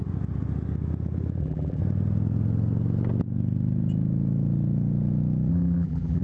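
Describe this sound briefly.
Harley-Davidson V-Rod Muscle's liquid-cooled V-twin with Vance & Hines Competition Series slip-on exhausts, pulling away and riding through city traffic, its note rising and falling in pitch several times as the rider accelerates, shifts and rolls off. Heard through a microphone inside the rider's helmet.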